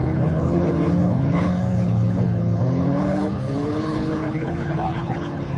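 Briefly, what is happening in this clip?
Several stock cars with engines of up to 1800 cc racing on a dirt track, their engines revving up and down in overlapping pitches as they accelerate and lift through the turns.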